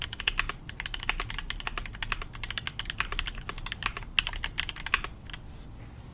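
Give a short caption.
Fast, continuous typing on a custom 65% mechanical keyboard: Durock switches under double-shot PBT keycaps, in a heavy CNC-machined aluminium KBDfans Tofu65 case with foam inside.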